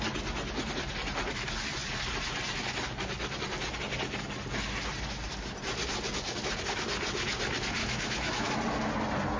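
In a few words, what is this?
brush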